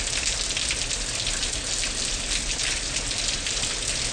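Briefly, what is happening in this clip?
Heavy rain falling steadily on grass and pavement: an even hiss with many sharp drop ticks.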